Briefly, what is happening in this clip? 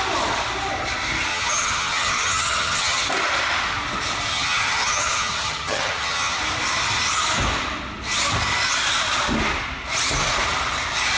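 Team Durango DEX410 V5, a 1/10-scale four-wheel-drive electric RC buggy, driving on a dirt track: a steady high whine and hiss from its motor, drivetrain and tyres, broken by a few sharp knocks.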